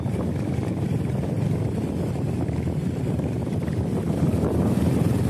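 A motorcycle ridden along at speed: wind rushing over the microphone with the engine running steadily underneath. A brief high chime at the very start.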